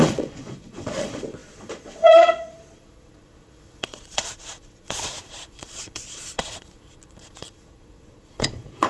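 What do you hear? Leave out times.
Handling noises of a phone being set up and adjusted: scattered rustles, clicks and knocks.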